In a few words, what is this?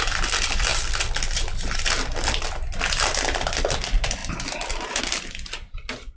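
foil wrapper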